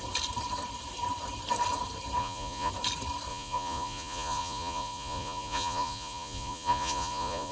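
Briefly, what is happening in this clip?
Inside a Whirlpool dishwasher during the wash.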